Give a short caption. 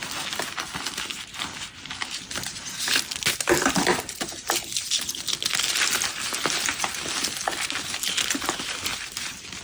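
Hands squeezing and crushing blocks of gym chalk into powder: crispy, powdery crunching and crumbling with a rapid crackle of small clicks as chunks break apart, in uneven squeezes with a few louder crunches.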